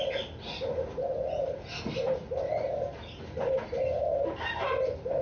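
A pigeon cooing over and over, each coo a short low note followed by a longer one, about five times in a row. Other birds chirp higher above it.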